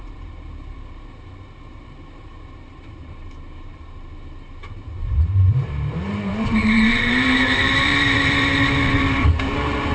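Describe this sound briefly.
Honda Civic race car's four-cylinder engine heard from inside the cabin.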